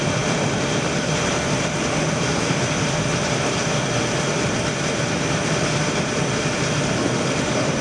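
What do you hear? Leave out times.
Steady din of a glued-laminated timber beam production line.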